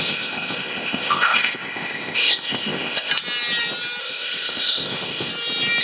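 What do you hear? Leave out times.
Handheld Dekton circular saw cutting a board in short runs, with pauses between.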